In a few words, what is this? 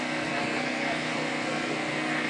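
engine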